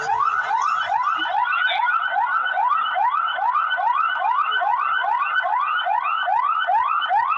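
Emergency vehicle siren in a fast yelp, a rising whoop repeated about two and a half times a second. Near the end it cuts off suddenly and a steady horn blast begins.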